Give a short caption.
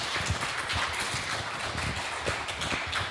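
Audience applauding.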